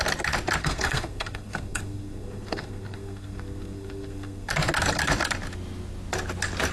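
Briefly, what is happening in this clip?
Typing on a Mitsumi-made Commodore Amiga 2000 keyboard.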